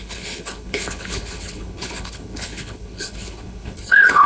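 Balsa-wood toy glider being handled and fitted back together: light rubbing and scraping, with a small click about a second in. Near the end, a short, loud whistle falling in pitch.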